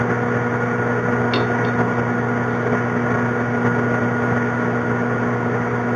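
Steady electrical hum, with a faint click about one and a half seconds in.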